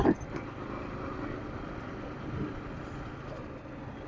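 Yamaha MT-15's 155 cc liquid-cooled engine running steadily as the motorcycle rides along in third gear, mixed with wind and road noise.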